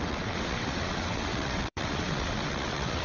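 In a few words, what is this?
noise track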